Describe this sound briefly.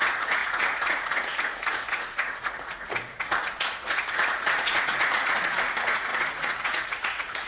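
Audience applauding.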